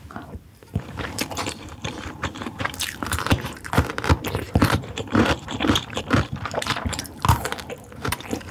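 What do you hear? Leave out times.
Close-miked eating sounds.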